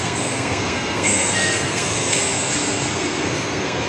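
Steady background noise of a large, nearly empty shopping mall hall, an even rushing hum with no distinct events.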